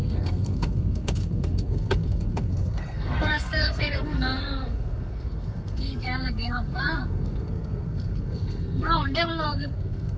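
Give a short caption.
Car cabin noise while driving: a steady low rumble of the engine and tyres runs throughout.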